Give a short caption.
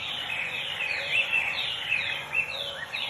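Small birds calling in a marsh chorus.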